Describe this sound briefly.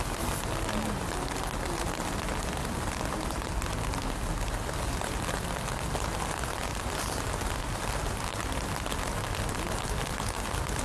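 Steady rain falling, with many separate drops ticking sharply on a nearby umbrella canopy.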